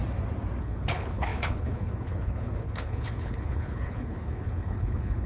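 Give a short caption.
Steady low outdoor rumble, with a few light clicks as metal tongs pick up scallop shells and set them down on a wire grill.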